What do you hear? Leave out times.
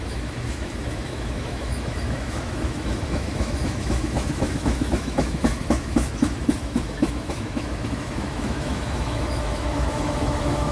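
Freight train rolling past close by: covered hoppers and tank cars with a steady rumble of steel wheels on rail.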